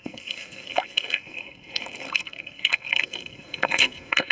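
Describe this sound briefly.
Water sloshing and splashing in a shallow stream pool as hands work through it, with a few sharp splashes.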